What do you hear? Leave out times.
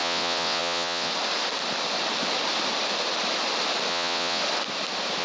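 Steady rush of floodwater running across a road in heavy rain.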